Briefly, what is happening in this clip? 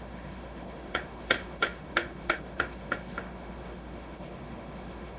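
Kitchen knife sawing through the baked crust of a minced-meat roll in a metal baking tray.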